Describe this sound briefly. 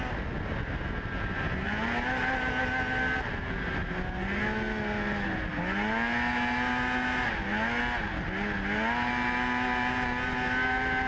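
Polaris snowmobile engine running at steady cruising speed, its pitch creeping slowly upward.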